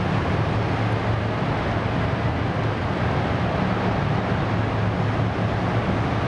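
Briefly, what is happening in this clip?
Engines of heavy armoured military vehicles running as a column drives past, a steady low drone.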